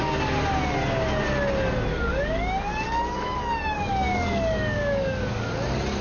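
Siren wailing: a slow rise over about a second, then a longer fall, repeating about every three and a half seconds over a low rumble, fading out near the end.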